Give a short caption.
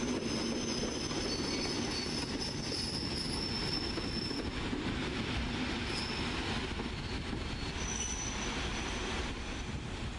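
PKP EN71 electric multiple unit pulling into a station, its running noise growing loud as it comes alongside.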